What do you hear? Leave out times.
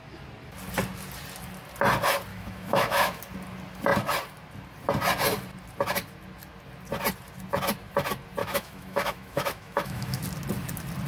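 Kitchen knife slicing boiled pork belly on a wooden cutting board.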